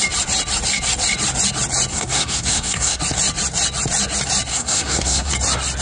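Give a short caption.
Silky BigBoy folding pruning saw cutting smoothly through a hardwood tree trunk with quick, even push-pull strokes.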